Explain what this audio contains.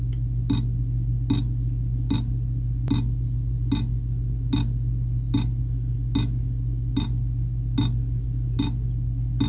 Sound effects > Natural elements and explosions
WATRDrip-Samsung Galaxy Smartphone, CU On Ceramic Plate Nicholas Judy TDC
Water dripping on a ceramic plate.